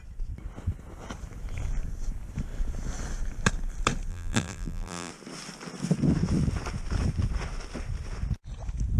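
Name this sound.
axe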